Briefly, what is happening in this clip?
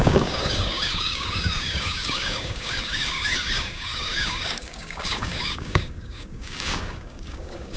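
Spinning reel's drag buzzing and the reel being wound as a hooked fish pulls on a bent rod.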